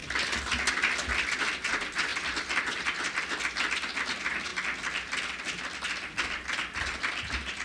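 Audience applauding, a dense patter of many hands clapping that thins out toward the end.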